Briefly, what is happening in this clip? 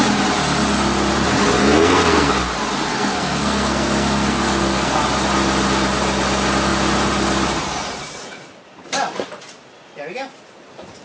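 1983 Porsche 944's 2.5-litre four-cylinder engine idling after a start, revved up and down in a series of short throttle blips to test the new shorter throttle cam.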